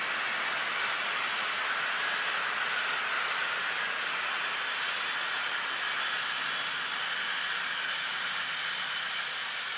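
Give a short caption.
Steam locomotive 01 1075 running at speed with its train of coaches.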